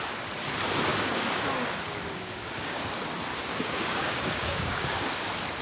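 Ocean surf washing in over the sand in the shallows: a steady rushing noise.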